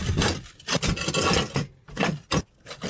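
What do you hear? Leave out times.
Clay roof tiles scraping and grating against one another in a run of short, irregular scrapes as a tile is slid back into place over a mounted roof hook.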